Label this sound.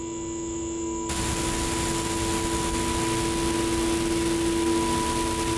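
static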